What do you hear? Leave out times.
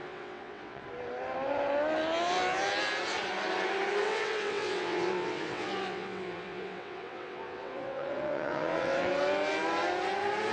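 Superbike racing motorcycles passing one after another at race speed, engines at high revs climbing in pitch as they accelerate through the gears. The engine sound comes in several loud waves as bikes go by.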